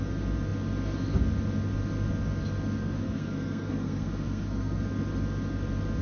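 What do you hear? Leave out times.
Siemens Desiro ML electric multiple unit standing at a platform.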